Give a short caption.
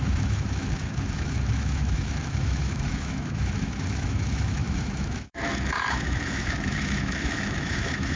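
Homemade mini wet grinder running: a small electric motor turning the grinding stone in its steel drum with a steady, rattling hum.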